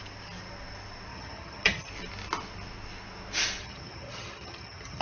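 Steel spoon clinking and scraping against a stainless-steel mesh strainer while blended tomato puree is pressed through it: a few separate sharp clinks and short scrapes.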